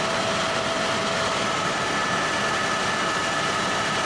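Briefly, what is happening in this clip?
Helicopter in flight heard from inside the cabin: a steady rushing drone with a few even whining tones running through it.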